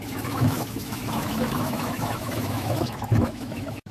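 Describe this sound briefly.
Water pouring and splashing into a stainless steel kitchen sink as cucumber strips are drained and rinsed, with several knocks of the bowl and colander against the sink.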